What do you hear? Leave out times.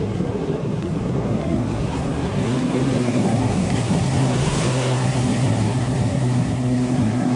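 A boat engine drones steadily under rushing water and wind buffeting the microphone as a fishing boat runs fast through choppy sea.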